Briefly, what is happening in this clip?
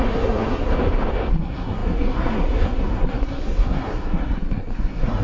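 Airbus A320 jet engines running at high thrust on a go-around, heard as a continuous loud rumble with a faint steady whine. Strong wind buffets the microphone.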